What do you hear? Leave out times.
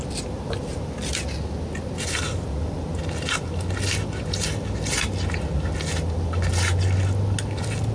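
Mule deer chewing food close up.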